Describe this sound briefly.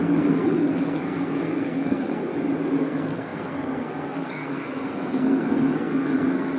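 Steady low engine drone of a passing motor vessel.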